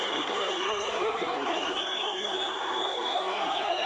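A large arena crowd cheering and shouting in a steady roar, with long high whistles carrying over it.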